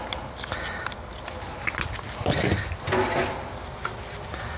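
Sour cream squirted from a plastic squeeze pouch onto burrito fillings: two short sputtering squirts about one and a half and two seconds in, with light handling clicks and rustles, over a low steady rumble.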